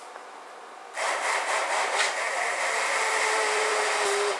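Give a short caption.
Hand-held stick blender puréeing a cooked habanero pepper and onion sauce in a saucepan. It runs in two bursts.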